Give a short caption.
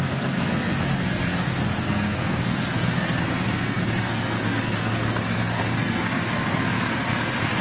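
Antique farm tractor engine running steadily at low speed, with no revving.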